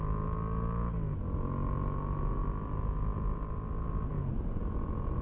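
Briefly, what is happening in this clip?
Yamaha XSR700's parallel-twin engine idling.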